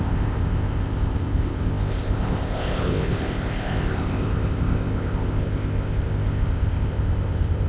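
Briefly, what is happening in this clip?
Street traffic: a steady low rumble of cars on the road.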